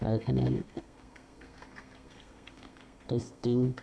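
Computer keyboard typing: a run of quiet key clicks as a file name is typed.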